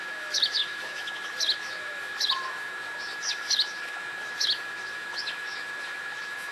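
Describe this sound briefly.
Small birds chirping.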